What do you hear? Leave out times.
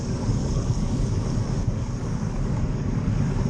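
Steady low rumble of wind buffeting the microphone of a camera riding along on a moving bicycle, mixed with road noise from the wet street and the traffic ahead.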